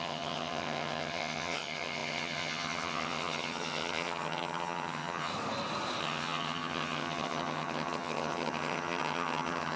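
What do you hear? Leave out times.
Boeing 787-8 Dreamliner's twin turbofan engines running at taxi thrust: a steady jet rush with a faint whine that swells and eases a little.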